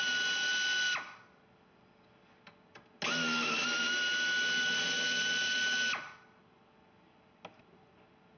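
Power drill/driver run in two steady bursts with a high motor whine, spinning out the 10 mm bolts on a bracket. The first burst stops about a second in; the second runs for about three seconds. A few faint clicks fall between and after them.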